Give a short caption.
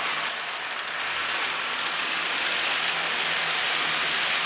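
HO scale model train running along the layout's track, its wheels and motor making a steady hiss.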